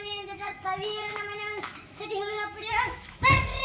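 A child singing in long held notes in the sung style of Kannada bayalu nataka folk drama, growing louder near the end with the voice sliding in pitch.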